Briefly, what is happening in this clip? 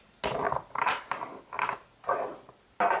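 A thick stack of Pokémon trading cards pulled out of their box and handled, making a series of short rustling scrapes and knocks.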